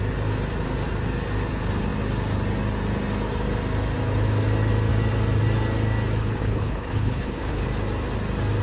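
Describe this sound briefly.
Side-by-side UTV engine running at low speed, heard from on board the buggy.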